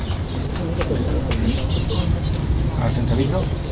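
A person coughing twice, about a second in, while small birds chirp in short high bursts.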